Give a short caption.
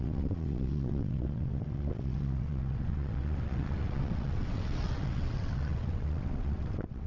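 Heavy wind buffeting on an action camera's microphone during a fast downhill ride, a steady low rumble throughout.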